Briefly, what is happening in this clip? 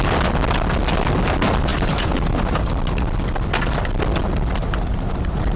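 Tornado winds blasting against the microphone, loud and steady, with a rapid, irregular clatter of many sharp knocks and impacts throughout, typical of debris and hail striking a house.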